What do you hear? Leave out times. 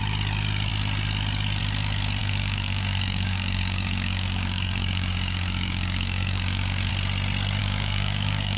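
Veer Partap FE tractor's diesel engine running steadily under load while pulling an 8x8 disc harrow through dry soil.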